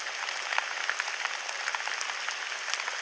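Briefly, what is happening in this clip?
Steady rain falling on a flowerbed: a dense, even crackle of many small drops striking leaves and petals.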